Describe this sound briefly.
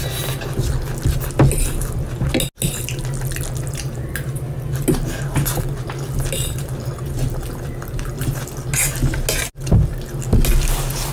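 Mealtime sounds: a fork clinking and scraping on plates and fingers working through fried rice on a plate, as noodles and rice are eaten, in many short irregular clicks over a steady low hum.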